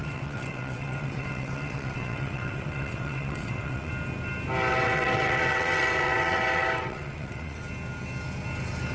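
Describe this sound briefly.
Freight locomotive's air horn sounding the grade-crossing signal, long, long, short, long, over the steady ringing of the crossing bell. After the last blast the locomotive passes with a loud low rumble, and freight cars clatter over the rails.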